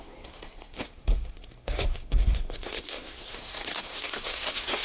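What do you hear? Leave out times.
Plastic wrapping torn and crinkled off sealed trading-card boxes, in two long stretches of crackling, with scattered clicks and knocks as the boxes and cards are handled.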